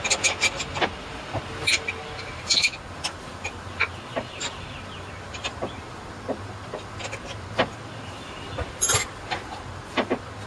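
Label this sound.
wrench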